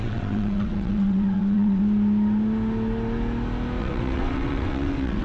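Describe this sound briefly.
Lotus Exige 350 Sport's supercharged 3.5-litre V6 heard from inside the cabin, accelerating through the gears on track: the engine note climbs and drops sharply at each upshift.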